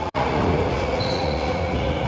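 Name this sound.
scooter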